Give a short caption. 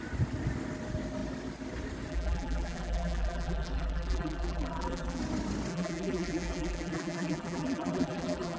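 A VW Tiguan 2.0 TDI four-cylinder diesel engine idling steadily.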